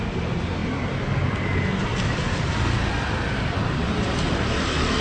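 Street traffic with a car driving past, a steady engine-and-tyre rumble that swells briefly.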